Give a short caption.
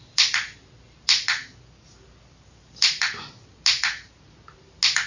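Mode button on a Christmas-light controller pressed again and again, stepping the light string through its flashing patterns: about fifteen sharp clicks at irregular intervals, several in quick pairs.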